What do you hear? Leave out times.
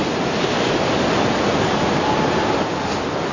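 Ocean waves breaking, with a steady wash of surf and white water.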